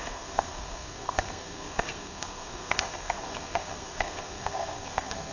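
Light, irregular clicks of a stylus tapping and stroking on a pen tablet while handwriting, a few clicks a second, over a steady low hum.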